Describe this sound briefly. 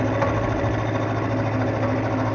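Milling machine cutting a block of D6 tool steel: the spindle's steady hum under the chatter of the cutter in the steel.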